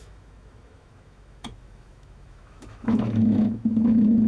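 A low workshop hum with one sharp click, then from about three seconds in an electric motor runs loud and steady with a rasping cutting noise, dipping briefly once, as a digit is cut into a lathe cross-feed dial.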